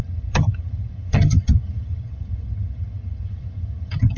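Computer keyboard keystrokes: a few separate key presses in the first two seconds, a pause of about two seconds, then a quick run of typing near the end.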